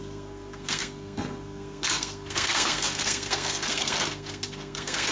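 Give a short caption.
Plastic zipper bag rustling a few separate times as pieces of catfish go in.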